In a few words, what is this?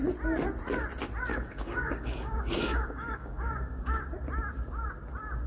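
bird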